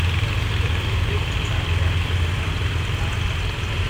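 Diesel locomotive engine idling with a steady low hum.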